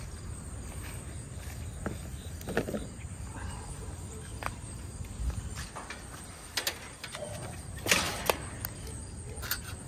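Handling and walking noises: scattered light clicks and knocks and a brief rustle about eight seconds in, over a steady low outdoor hum. Near the end come a couple of light clicks as a hand takes hold of the gate's latch.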